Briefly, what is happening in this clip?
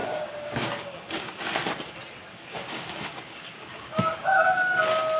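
Rooster crowing in long, held calls that step down slightly in pitch.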